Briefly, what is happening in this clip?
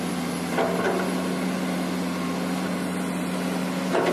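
Komatsu PC200 hydraulic excavator's diesel engine running steadily as the machine digs and tracks, with a handful of short sharp clanks from the working machine scattered through.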